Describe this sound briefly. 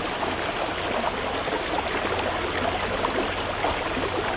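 A steady, even rushing noise, like running water, that does not change throughout.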